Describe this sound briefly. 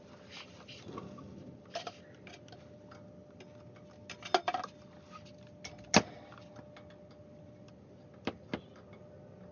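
Scattered metallic clicks and knocks of a wrench working a hydraulic hose fitting on a leveling jack, being broken loose.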